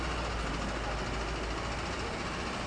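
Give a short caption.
City street ambience.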